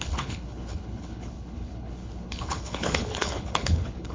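Sheets of paper being shuffled and handled in a search for a drawing: scattered light rustles and ticks, busiest from about two and a half to four seconds in.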